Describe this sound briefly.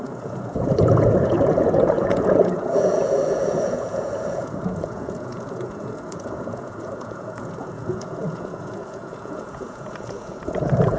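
Scuba diver breathing underwater through a regulator.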